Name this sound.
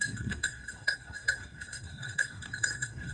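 dog bell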